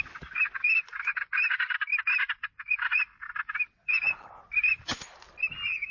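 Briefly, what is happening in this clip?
Ducks calling in a fast, continuous run of short repeated quacking notes.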